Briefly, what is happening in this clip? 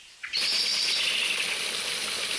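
Water feature running.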